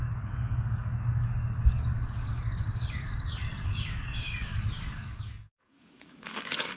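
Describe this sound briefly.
Songbirds singing over a steady low rumble of woodland ambience: a fast high trill and a run of short falling chirps.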